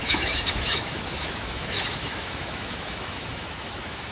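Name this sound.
wind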